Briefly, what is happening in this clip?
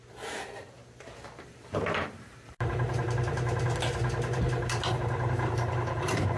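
Sutton outsole stitching machine.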